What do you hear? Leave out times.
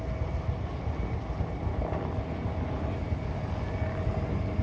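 Grove TM1500 truck crane's diesel engine running with a steady low rumble as the heavy crane rolls slowly, with a faint whine coming and going.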